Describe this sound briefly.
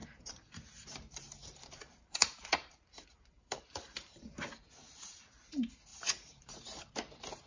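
Scissors snipping through folded white paper in short, irregular cuts, with pauses where the paper is handled and turned between cuts.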